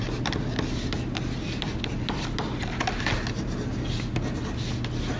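Pencil scratching on paper as letters are written, with soft rubbing as the sheet is shifted and a few sharper ticks about two to three seconds in.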